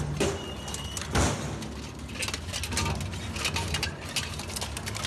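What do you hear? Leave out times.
Twin-shaft shredder's toothed steel cutters crushing and tearing rusty square steel tubing: a steady low drive hum under irregular sharp metal cracks and crunches.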